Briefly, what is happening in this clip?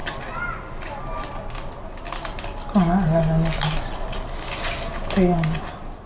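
Hands peeling a garlic clove.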